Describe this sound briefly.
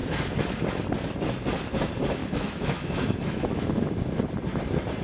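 Long freight train of high-sided open wagons rolling past close by: a steady rumble of wheels on rail, with rapid clicking as the wheels run over the rail joints.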